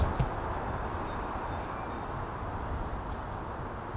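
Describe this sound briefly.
Outdoor ambience.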